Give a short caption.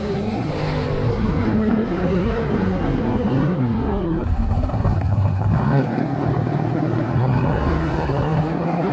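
Drag-racing muscle cars launching hard off the starting line one after another, their engines revving loudly with the pitch climbing up through the gears several times over.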